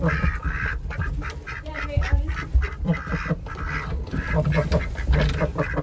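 Several domestic ducks quacking, a dense stream of short overlapping calls.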